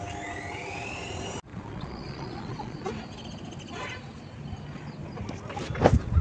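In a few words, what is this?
birds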